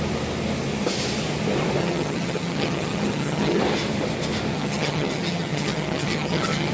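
Spray-foam insulation rig running with a steady mechanical hum, with the hiss of the foam spray gun as polyurethane foam is sprayed onto the underside of a steel container. A run of quick ticks comes in the second half.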